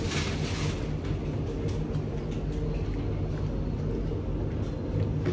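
Steady low background hum, with a few faint short clicks or rustles near the start and just before the end.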